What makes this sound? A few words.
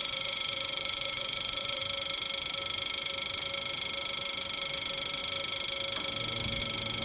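level crossing bell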